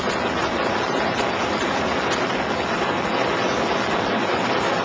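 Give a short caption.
Piper Super Cub floatplane's piston engine and propeller running steadily in cruise flight, a constant loud drone with no rise or fall, as heard from on board.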